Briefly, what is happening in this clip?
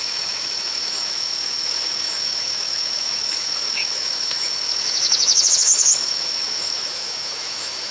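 A steady, high-pitched drone of insects.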